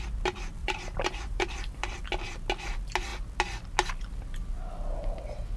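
Plastic spork scraping the inside of an instant-noodle cup for the last grains of rice and noodles, in regular strokes about three a second for about four seconds, then a short slurp as the cup is tipped to the mouth to drink the remaining broth.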